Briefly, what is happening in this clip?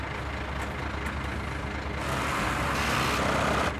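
Boom truck's engine running steadily while its crane holds and lowers a concrete dry well ring.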